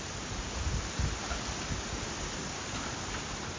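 Steady rushing of wind with rustling bamboo leaves as the fallen bamboo is pulled off the guardrail, with a few low thumps about a second in.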